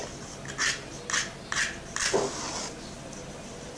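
A safety match struck against the side of its matchbox: four quick scratching strokes about half a second apart, the last one the loudest, with a short flaring hiss as the match catches.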